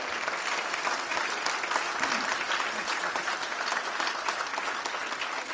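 Audience applauding: a dense, steady clapping that eases off slightly near the end.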